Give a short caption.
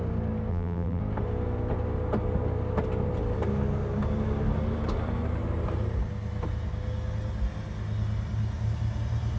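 1957 Ford Fairlane 500 Skyliner engine idling steadily in neutral.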